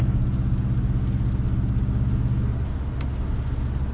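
Inside the cabin of a 2013 Subaru WRX cruising at about 50 mph at 2,000 rpm on its stock exhaust: the turbocharged flat-four's steady low hum under road and tyre noise, with no drone. The engine note eases off slightly a little under three seconds in.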